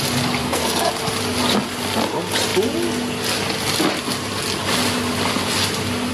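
Plastic bags crinkling and rustling as bagged corals are handled in a plastic-lined foam shipping box, with a couple of sharper crackles, one about two seconds in and a louder one about four seconds in.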